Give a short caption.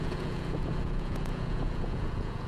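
Motorcycle engine running steadily while riding, with road and wind noise and surrounding traffic.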